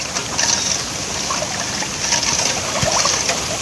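A metal spoon stirring seasoned coconut milk in a stainless-steel pot, the liquid sloshing and swishing, with a few light clicks.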